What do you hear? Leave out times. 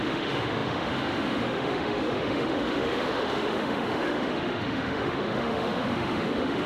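Twin-engine jet airliner spooling up for takeoff.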